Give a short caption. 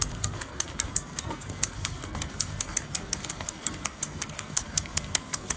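Otter pup suckling at a milk bottle's teat.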